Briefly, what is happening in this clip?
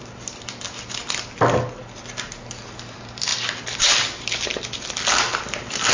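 Topps baseball card pack wrapper being torn open and crinkled by hand.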